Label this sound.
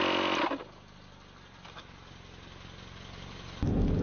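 air compressor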